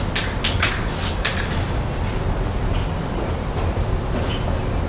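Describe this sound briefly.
Aerosol can of high-temperature caliper paint spraying in many short bursts as a coat goes onto brake calipers.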